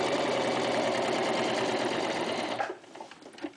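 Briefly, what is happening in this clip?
Toyota FSG325 sewing machine running at a steady speed, stitching through a stack of six layers of vinyl.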